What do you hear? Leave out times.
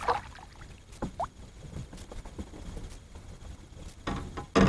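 Light handling noises in a kayak while a small fish is unhooked: scattered small knocks and clicks.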